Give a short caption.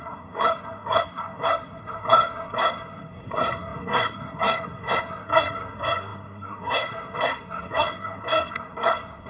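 North American beaver gnawing on a peeled log.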